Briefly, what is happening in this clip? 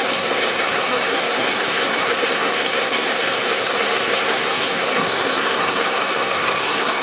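2006 Nissan Altima 2.5S's 2.5-litre four-cylinder engine idling steadily with a knocking noise, which the owner places near the top rear of the engine on the timing-chain side and cannot yet explain.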